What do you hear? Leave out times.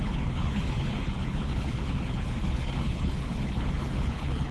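Semi-truck diesel engine idling: a steady low rumble with a constant hum.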